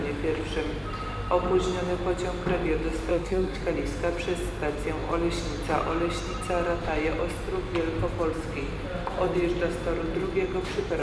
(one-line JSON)
{"title": "Railway Station, Wrocław, Poland - (63) Stations annoucements", "date": "2016-12-03 18:12:00", "description": "Station's announcements - underground.\nbinaural recording with Soundman OKM + Sony D100\nsound posted by Katarzyna Trzeciak", "latitude": "51.10", "longitude": "17.04", "altitude": "122", "timezone": "Europe/Warsaw"}